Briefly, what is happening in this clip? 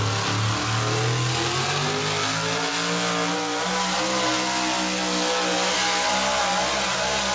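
Pulling truck's engine running hard under load as it drags a weight-transfer sled down the dirt track.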